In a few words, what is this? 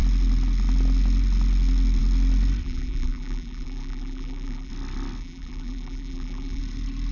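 car engine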